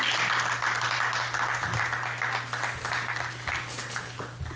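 Audience applauding, a dense patter of claps that dies away over about four seconds, over a steady low hum.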